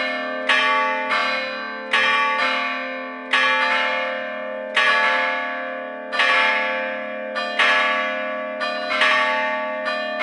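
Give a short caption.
Three church bells cast by the Gescher foundry, struck by hammers rather than swung, ringing together.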